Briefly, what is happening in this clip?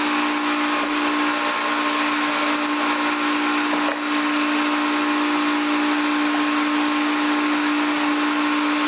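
Table-mounted router running at speed, its bit cutting the curved profile of a hardwood corbel blank guided by a template jig. A steady high motor whine over cutting noise.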